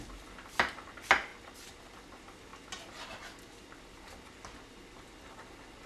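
Kitchen knife cutting watermelon on a cutting board: a dull thump, then two sharp knocks about half a second apart, followed by a few light taps.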